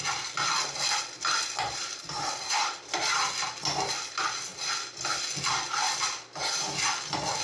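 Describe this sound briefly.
Green coffee beans rattling and scraping against a frying pan as they are stirred without pause with a spoon, early in a stovetop pan roast before the beans have browned. A dense, irregular scratchy clatter of many small clicks.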